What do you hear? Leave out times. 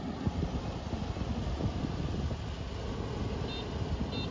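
Kubota ER470 combine harvester's diesel engine running steadily as it cuts rice, a low, continuous machine drone.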